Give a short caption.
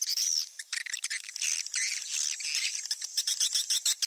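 Swiftlet calling sound: a dense, continuous chorus of rapid high chirps, twitters and clicks from many swiftlets. It is the kind of call recording played from a swiftlet house to lure the birds in to roost and nest.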